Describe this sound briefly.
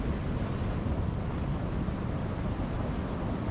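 Ocean surf breaking and washing up over the shallows of a beach: a loud, steady rush of water.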